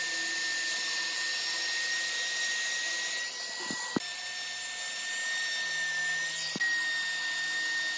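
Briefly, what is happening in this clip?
Compact trim router running with a steady high-pitched whine as its bit carves a decorative groove into a wooden board.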